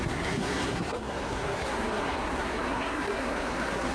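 Wind rumbling on a handheld microphone, with one sharp knock about a second in.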